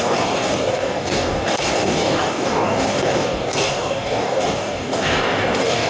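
Wooden chess pieces set down on the board and chess-clock buttons pressed during a blitz game: four sharp clacks, the loudest two about two seconds apart in the middle, over a steady room hiss.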